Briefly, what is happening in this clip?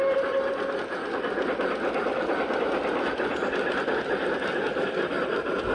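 G-scale garden railway train: the model locomotive's whistle holds one steady note.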